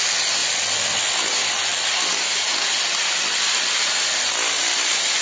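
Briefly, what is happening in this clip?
Electric rotary hammer with a chisel bit running steadily as it chips a groove into the masonry at the base of a plastered wall.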